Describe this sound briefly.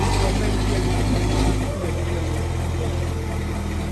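Backhoe loader's diesel engine running loudly under load, its note stepping up and down as it revs while working stone.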